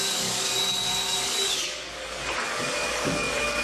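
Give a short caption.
Cordless drill boring a pilot hole into the wall above a door frame.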